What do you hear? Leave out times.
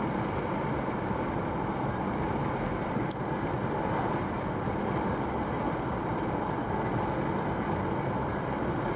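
Steady road noise inside a moving car: tyres on asphalt and the engine running at cruising speed, an even rumble and hiss.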